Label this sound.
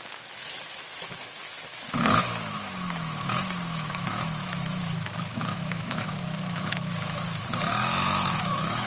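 motorcycle engine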